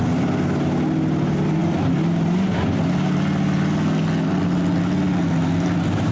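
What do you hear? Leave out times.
Lifted mud truck's engine revving hard as it churns through deep mud, its pitch rising and falling again and again, over the wash of mud thrown by the tyres.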